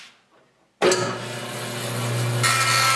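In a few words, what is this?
power tool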